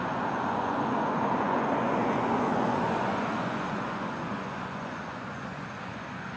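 Road traffic noise: a passing vehicle's steady hiss swells over the first couple of seconds, then slowly fades away.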